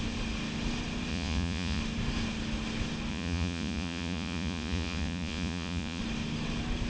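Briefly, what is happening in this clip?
Wake boat's inboard engine running steadily at speed while towing a tube, a constant drone with one strong steady tone, over the rush of the wake and wind on the microphone.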